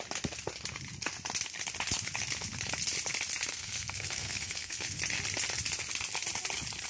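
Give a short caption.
Grass and brush fire crackling.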